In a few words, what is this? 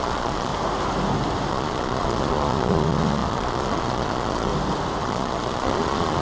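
rain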